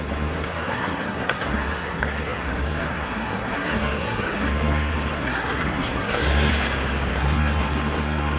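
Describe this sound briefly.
Volvo EC300 excavator's diesel engine running under load, its deep hum rising and easing as the machine works, with metallic knocks and a wavering squeal from the moving machine.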